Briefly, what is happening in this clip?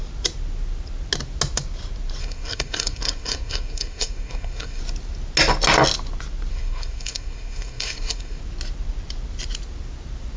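Small screwdriver turning and scraping in the screws of a tiny whoop drone's plastic canopy, with scattered light clicks and handling of the plastic parts.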